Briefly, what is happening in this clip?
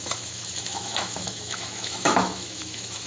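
Plastic spoon stirring fried spleen and pepper strips in a stainless steel pan, with a light sizzle as the heat is switched off. A few knocks of the spoon against the pan.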